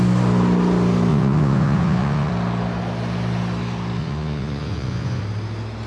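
An engine running steadily at idle: a low, even hum that holds one pitch and eases slightly near the end.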